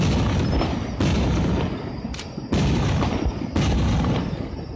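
Aerial firework shells bursting: four loud booms about a second apart, each trailing off in a long rumble.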